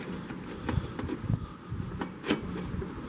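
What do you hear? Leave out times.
Handling noise from work on a metal chimney pipe: light clicks and knocks at irregular intervals over a low rumble.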